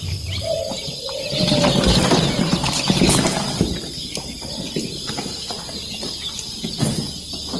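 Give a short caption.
Rustling and scattered light knocks as a small quail is handled and held in the hand.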